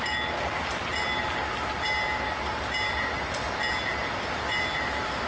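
A railroad bell striking about once a second, each strike ringing with a clear metallic tone, over a low steady rumble.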